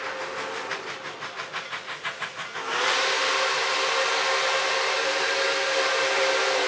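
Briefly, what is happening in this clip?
Nickel Plate Road 765, a 1944 Lima-built 2-8-4 Berkshire steam locomotive, approaching with a steady rhythm of exhaust chuffs.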